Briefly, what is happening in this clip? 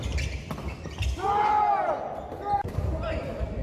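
Badminton doubles rally in a large hall: repeated sharp hits of rackets on the shuttlecock and players' shoes squeaking and thudding on the wooden court, with voices echoing in the hall.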